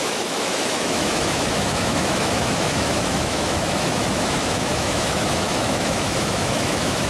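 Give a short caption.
Øvstebrufossen waterfall and the river below it rushing, a steady dense noise of falling and churning water.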